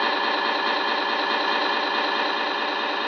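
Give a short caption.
Simulated diesel engine idling from the Tamiya Scania RC tow truck's onboard sound unit, played through a small speaker as a steady, even, fast pulsing.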